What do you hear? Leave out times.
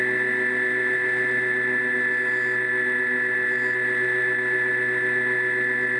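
Electric motors and propellers of an FPV model aircraft, heard from the camera on board: a loud, steady whine at an even throttle.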